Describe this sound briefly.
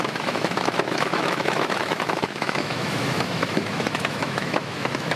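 Heavy rain falling steadily, a dense hiss of many small drop hits.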